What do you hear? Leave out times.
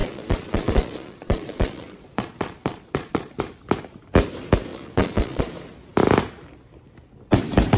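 A 49-shot "Donald in a Fowl Mood" firework cake firing.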